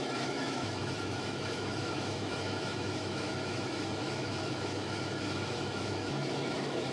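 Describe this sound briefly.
A drum coffee roaster running with a steady mechanical whir.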